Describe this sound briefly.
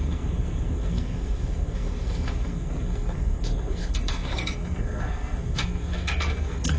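Small metallic clicks and knocks of a brass profile cylinder and its key being worked into a mortise lock body.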